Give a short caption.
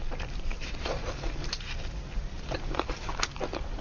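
Close-miked eating: chewing and biting food, with many irregular sharp clicks.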